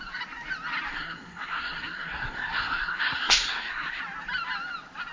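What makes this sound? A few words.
bird flock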